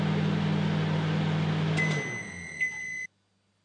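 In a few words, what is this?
microwave oven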